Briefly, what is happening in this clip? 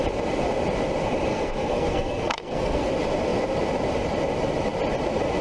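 Waterfall cascade rushing steadily and loudly over rocks into a pool.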